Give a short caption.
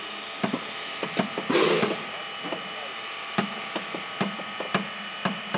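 Slow-rolling two-foot-gauge wooden boxcar, with irregular sharp knocks and clicks from its running gear and body.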